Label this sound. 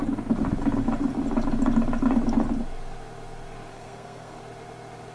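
hookah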